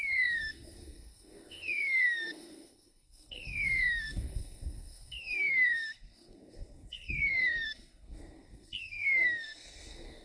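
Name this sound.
footsteps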